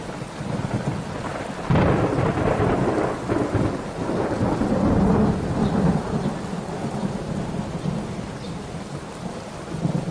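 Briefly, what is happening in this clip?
Steady rain with a thunderstorm.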